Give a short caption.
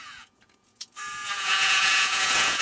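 Wood lathe running with a steady, many-toned motor whine while a turning tool cuts a spinning bloodwood lid.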